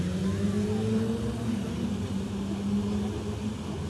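A motor vehicle's engine running, its pitch rising a little over the first second and a half and then holding steady.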